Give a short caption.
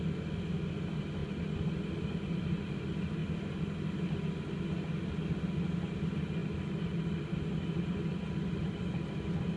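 Cabin noise of an Embraer EMB 120 Brasilia's twin Pratt & Whitney Canada PW118 turboprops running at taxi power: a steady, loud drone with a deep hum underneath and a few thin, steady whines above it.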